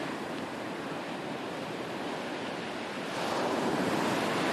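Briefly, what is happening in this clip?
Small surf breaking on a sandy beach.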